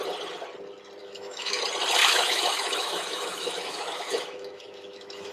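Benchtop pillar drill running with a hole saw cutting into a block of hardwood: a steady motor hum under the rasping of the cut. The cutting noise eases about half a second in, is loudest around two seconds in, then tapers off.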